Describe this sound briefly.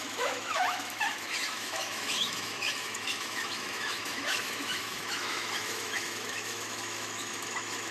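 Small stainless-steel screw oil expeller pressing copra.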